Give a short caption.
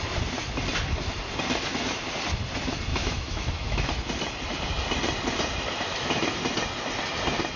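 Long container freight train running past at speed, its wheels clattering rhythmically over the rail joints in the loud, fast clickety-clack of jointed track.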